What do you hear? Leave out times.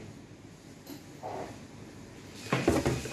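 Irregular handling noises on a workbench: knocks and scrapes with rustling paper.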